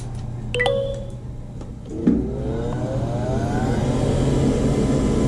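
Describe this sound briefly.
Gas furnace cabinet humming steadily, with sharp metallic clicks from handling.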